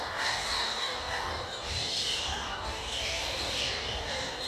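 Basketball game on a hardwood gym floor: the ball thudding as it is dribbled, sneakers squeaking, echoing in the large hall.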